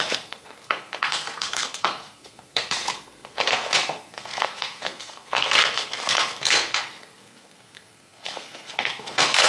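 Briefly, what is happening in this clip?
Plastic packaging around a high-volume infusion set crinkling and rustling in irregular bursts with small clicks.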